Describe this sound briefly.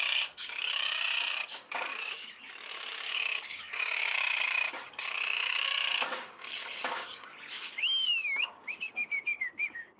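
Parrots squawking.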